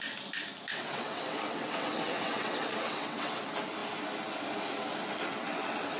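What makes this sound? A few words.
blowtorch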